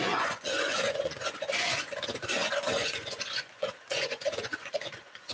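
Electric hand mixer beating gingerbread dough in a bowl, with an uneven churning and scraping that surges and eases every second or so.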